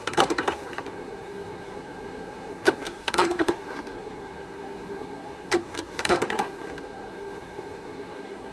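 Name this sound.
clicking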